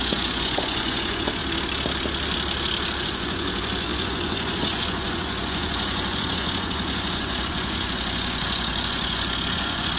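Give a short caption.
FAP 4x4 truck's diesel engine running steadily at low revs as the loaded truck crawls along.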